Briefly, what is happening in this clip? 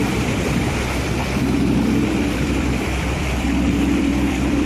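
Motor boat under way: its engine runs with a steady drone beneath the rush of churning water at the stern, with wind buffeting the microphone.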